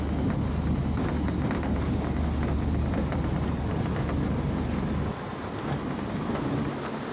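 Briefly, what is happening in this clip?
Narrow-gauge steam train heard from a moving carriage: a steady deep rumble of the wheels on the track.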